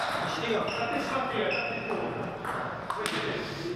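Table tennis ball bouncing a few times between points, sharp irregular clicks, with voices talking in the hall.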